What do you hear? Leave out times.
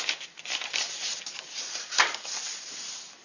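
Paper pages of a handmade junk journal being turned and handled: a run of rustling and light flapping.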